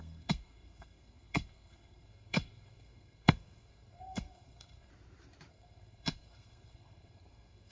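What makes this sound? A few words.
digging tool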